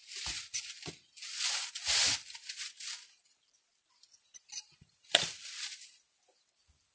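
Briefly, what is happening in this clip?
Handling noise from fingers tapping a tablet and handling a small speaker's clear plastic casing: a few light clicks and clinks.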